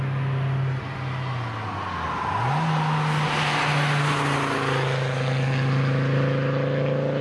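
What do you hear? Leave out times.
Cars passing at speed one after another, their engines revving up and down through lifts and gear changes, the first a BMW E36 3 Series.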